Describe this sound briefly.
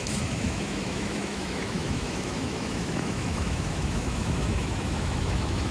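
Fountain jets splashing into a pool: a steady, rain-like wash of falling water.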